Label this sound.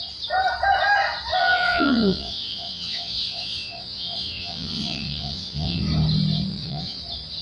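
rooster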